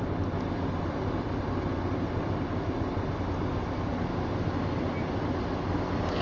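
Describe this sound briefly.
A large patrol vessel's engine machinery running steadily, a low hum under a steady wash of harbour noise.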